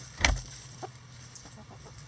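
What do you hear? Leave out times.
Backyard chicken flock clucking and calling.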